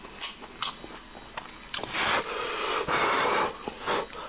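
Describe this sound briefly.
Close-miked chewing of soft braised meat on the bone.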